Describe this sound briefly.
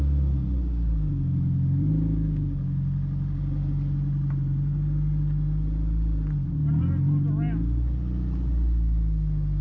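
Toyota 2ZZ-GE inline-four engine of an MR2 Spyder running at low revs while the car is driven slowly, its pitch dipping and rising briefly a few times.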